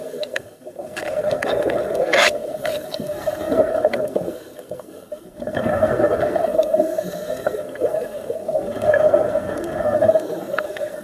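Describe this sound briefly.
Scuba divers' regulator breathing heard underwater.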